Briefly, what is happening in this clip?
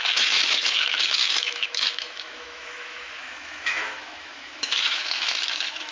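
Water snails in their shells poured into a metal kadai, the shells clattering against the pan and each other.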